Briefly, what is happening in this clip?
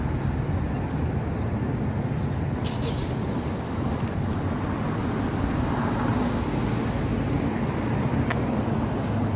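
Road traffic noise at a railroad crossing just after a train has passed, with a couple of sharp clicks.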